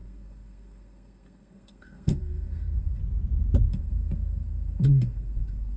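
Low car rumble that fades, then comes in abruptly and much louder about two seconds in, with a few sharp clicks over it.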